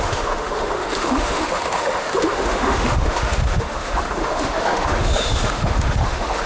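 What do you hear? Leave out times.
Shallow river current rushing and splashing over rocks and around the wading angler's legs, a steady water noise with low rumbles here and there.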